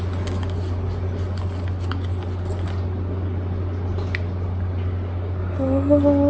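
A wet sheet face mask being handled and peeled open by hand: faint soft squishing and crinkling over a steady low hum. Near the end a woman's drawn-out groan of disgust begins.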